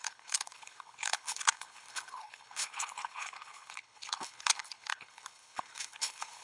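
Newborn puppies suckling at their mother, with faint, irregular wet clicks and smacks.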